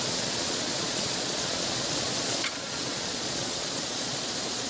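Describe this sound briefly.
Fast river rushing over boulders in whitewater rapids: a steady, loud rush of water.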